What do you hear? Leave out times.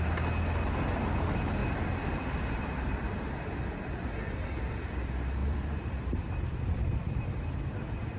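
A train passing: a low rumble that swells and eases.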